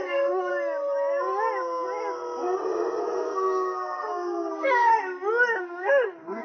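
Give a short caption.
A pack of pet dogs, including a basset hound and a Dalmatian, howling together.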